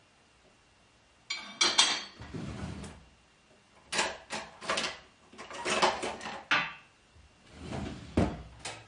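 Kitchen handling sounds: a string of knocks and clatters from pans, utensils and cupboards being moved about, starting about a second in, some with a brief metallic ring, and a heavy low thump near the end.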